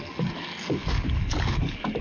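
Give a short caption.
Water lapping and slapping irregularly against a small fishing boat's hull, with scattered light knocks and clicks.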